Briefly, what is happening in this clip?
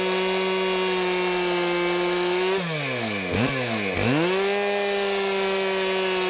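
Two-stroke chainsaw running at high revs while cutting through a log.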